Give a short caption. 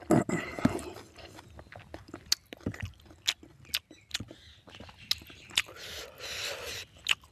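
A person chewing and biting into food eaten by hand: rice, a green chilli and leafy greens.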